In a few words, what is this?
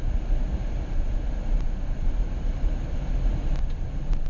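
car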